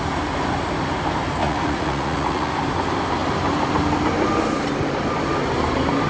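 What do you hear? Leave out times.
Heavy diesel earthmoving machinery running steadily, growing gradually louder, with a few sharp knocks along the way.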